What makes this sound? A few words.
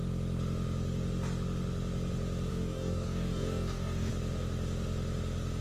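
car exhaust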